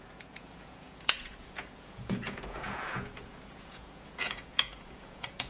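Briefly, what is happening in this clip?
Scattered sharp clicks and light taps of bolts and tools being handled while the CR-10's aluminium extrusion frame is fitted to its base.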